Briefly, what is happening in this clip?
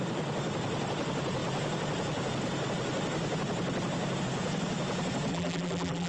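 Boeing CH-47F Chinook tandem-rotor helicopter hovering low over water: loud, steady rotor and engine noise with a thin high turbine whine.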